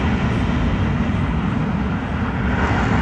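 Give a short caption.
Blue Angels F/A-18 Hornet jets making a low pass.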